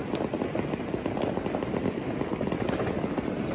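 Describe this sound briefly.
Dense, continuous crackling and popping of many fireworks and firecrackers going off together, with a few louder bangs standing out now and then.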